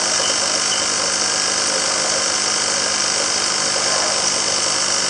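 Steady hum and hiss of the tank's filter pump running.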